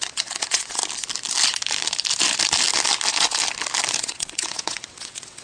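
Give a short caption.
A Pinnacle Mint hockey card pack wrapper crinkling and tearing as it is opened by hand.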